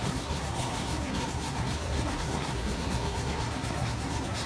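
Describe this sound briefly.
Hand wet-sanding of a car's painted bumper: a sanding pad rubbing back and forth over the wet paint, a steady rubbing that is the first sanding stage on a damaged spot before filler and paint.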